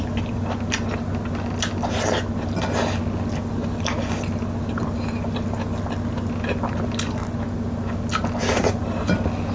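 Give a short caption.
Close-miked eating by hand: chewing and mouth smacks.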